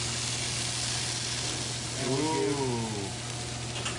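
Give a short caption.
Steady hum and hiss of a restaurant kitchen's lit gas range, with a tomato sauce sizzling in the pan.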